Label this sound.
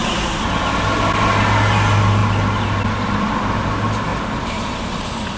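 car engine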